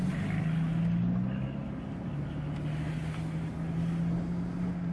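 Car engine running, heard from inside the cabin: a steady low drone whose pitch shifts down about two seconds in, with some road and wind noise.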